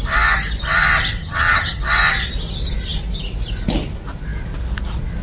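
Pet parakeet giving four harsh calls in a row, about two-thirds of a second apart, followed by a few fainter chirps.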